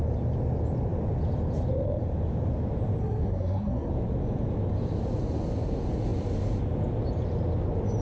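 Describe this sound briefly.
Steady low outdoor rumble throughout.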